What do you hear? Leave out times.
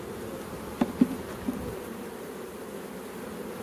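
Honeybees humming steadily from an open, crowded nuc colony as frames covered in bees are lifted out.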